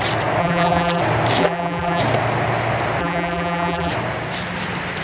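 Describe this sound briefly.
Deer hide being pulled and peeled off a hanging carcass.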